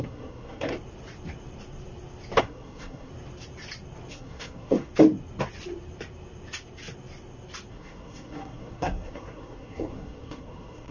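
Irregular light clicks and taps of electrical wires and hand tools being handled at a plastic junction box while red wires are spliced together, the loudest knock about halfway through.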